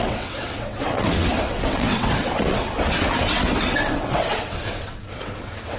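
Kickboxing sparring strikes: kicks with padded shin guards and punches with boxing gloves landing as thuds and slaps. The loudest hit comes right at the start, another about a second in, then a run of lighter hits.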